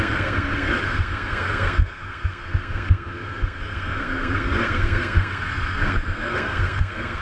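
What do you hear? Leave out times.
KTM 200 XC-W two-stroke single-cylinder dirt bike engine running at speed, revving up and down with the throttle, under heavy wind rumble on a helmet-mounted microphone.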